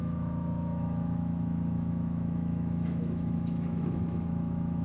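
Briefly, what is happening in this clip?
ET127 series electric train moving slowly through station tracks, heard from inside the passenger cabin.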